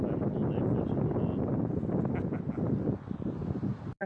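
Wind buffeting the phone's microphone: a loud, steady rumbling noise, easing a little near the end.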